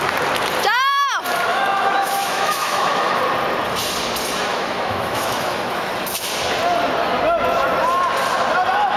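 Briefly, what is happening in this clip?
Crowd chatter echoing in a large sports hall.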